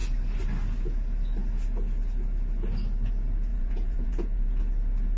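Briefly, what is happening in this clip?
Steady low rumble of city traffic with double-decker buses, scattered with short clicks and knocks.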